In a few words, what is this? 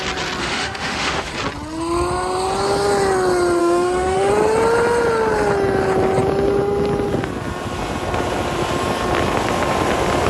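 motorcycle engine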